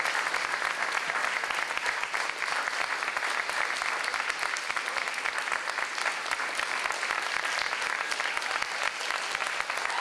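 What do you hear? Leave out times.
Audience applauding, a dense, steady sound of many hands clapping.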